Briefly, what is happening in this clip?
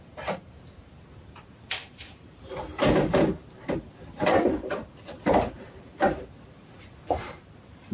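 Irregular clicks, knocks and scraping of plastic and sheet-metal parts as an iMac G3 is taken apart by hand.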